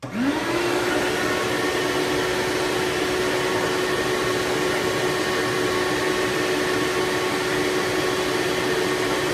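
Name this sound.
shop vac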